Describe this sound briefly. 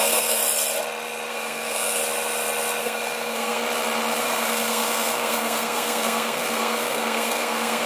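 Grizzly wood lathe running with a steady motor hum while a bowl gouge cuts the spinning walnut bowl blank, the hiss of the cut swelling and easing several times.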